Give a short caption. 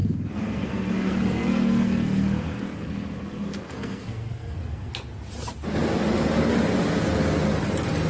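Scattered clicks and knocks of hands and a screwdriver on the plastic and metal parts of a Canon imageRUNNER copier as its fixing (fuser) assembly is unplugged and taken out. Under them runs a steady low rumble.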